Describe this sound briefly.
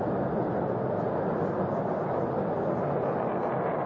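Safir rocket's engine heard as a steady, even rumble while the rocket climbs away.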